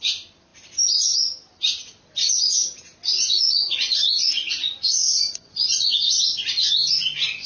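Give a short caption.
A caged lark singing: a long run of short, varied high chirps and trills, phrase after phrase with brief pauses between them.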